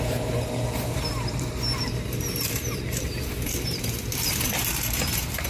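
American Staffordshire Terrier puppies giving short, high-pitched squeaks and whimpers over a steady low rumble.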